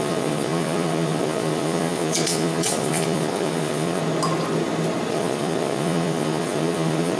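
Steady low hum under a few faint short clicks and squishes, about two and a half and four and a half seconds in, as fragrance oil is dispensed by plastic pipette into a plastic pitcher of melted melt-and-pour soap base.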